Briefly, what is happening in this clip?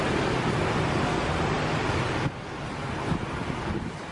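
Road traffic on a wide multi-lane road.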